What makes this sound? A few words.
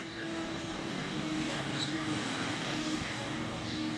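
street traffic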